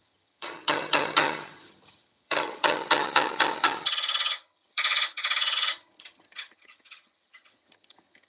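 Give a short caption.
Body hammer tapping quickly on the steel cab panel of a 1950 Chevy truck, in a string of short bursts of rapid blows that make the thin sheet metal ring, knocking down high spots around the repaired mirror mount.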